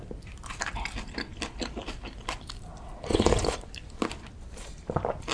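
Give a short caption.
Close-miked eating sounds: chewing and small mouth clicks as a woman eats doenjang jjigae (soybean paste stew) with rice.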